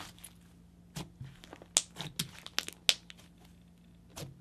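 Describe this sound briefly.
Thick, stiff DIY clay slime being stretched, folded and pressed by hand, giving irregular crackling pops and small tearing sounds as its rippy texture breaks apart.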